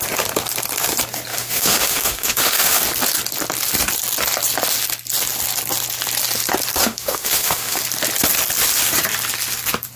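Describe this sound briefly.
Clear plastic wrapping on a toy box crinkling and tearing as it is cut open with scissors and pulled off.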